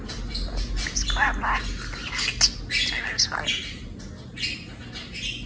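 Budgerigar chirping in short, irregular calls close by, with a quieter spell about three and a half seconds in.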